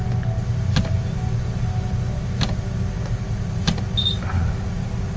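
Computer mouse clicking: five short, sharp clicks spaced about a second and a half apart, over a steady low hum.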